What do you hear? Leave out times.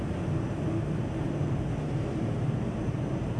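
Stack-type six-colour flexographic printing press running: a steady, dense mechanical hum of rollers and drives, with a thin high whine over it.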